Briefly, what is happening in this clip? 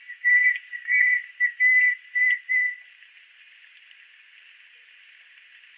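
Banded kingfisher calling.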